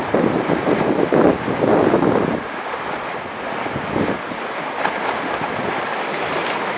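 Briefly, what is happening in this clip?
Water rushing past the hull of a sailing trimaran under way, with wind buffeting the microphone.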